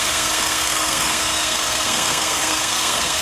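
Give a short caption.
Power scraper running steadily, its blade scraping the blued flat of a lathe compound slide to take down the last high spots.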